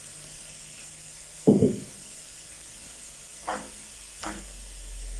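Chopped onions with garlic and green pepper frying gently in oil and ghee in a frying pan, with a soft steady sizzle. A spoon knocks against the pan once, loudly, a little under one and a half seconds in, then clinks against it three more times as the onions are stirred.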